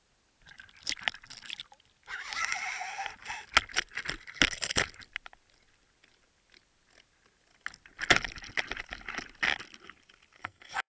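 Hooked northern pike thrashing at the water surface, heard through a waterproof camera housing on the line, with spells of splashing and sharp knocks and rattles from the lure rig. The splashing is loudest about two and a half seconds in and again near the end, then cuts off abruptly.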